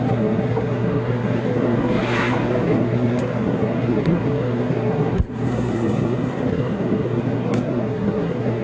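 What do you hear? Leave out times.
TIG welding.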